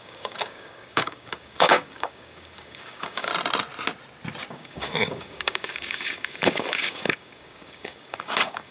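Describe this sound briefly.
Plastic DVD case being handled: sharp clicks and snaps.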